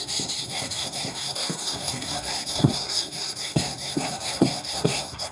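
Seki Magoroku deba knife blade stroked rapidly back and forth on a wet whetstone, a rhythmic rasping scrape, with a few soft knocks a little past halfway and a brief pause near the end. This is the final resharpening of the blade, here on its back face, after its rust has been removed.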